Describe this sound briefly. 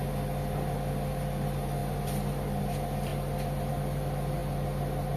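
Indesit front-loading washing machine in its wash cycle, the drum turning the laundry with a steady motor hum.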